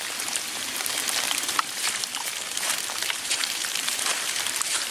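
Steady rain falling, a constant hiss with many separate drops ticking.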